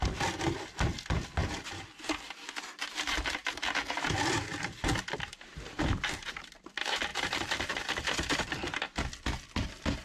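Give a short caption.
A frozen plastic poultry waterer being struck and twisted by a gloved hand to break the ice and loosen its base: rapid hard knocks mixed with the cracking and crunching of ice, after a quiet start of faint clicks.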